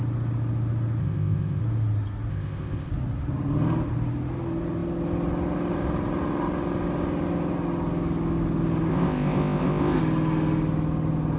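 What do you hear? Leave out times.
Straight-piped exhaust of a 2020 Mustang GT's 5.0-litre V8 through an MBRP cat-back, loud.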